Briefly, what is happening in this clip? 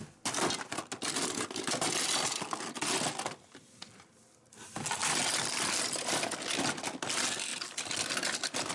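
Small plastic toys, boxes and packaging clattering and rattling in a plastic basket as a hand rummages through them: two long stretches of dense clicking with a short lull between.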